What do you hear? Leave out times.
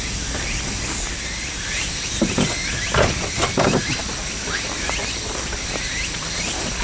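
Insects chirping steadily in the grass.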